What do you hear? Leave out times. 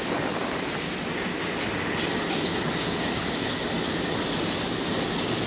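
Passenger train running, heard loud from the open doorway of a coach.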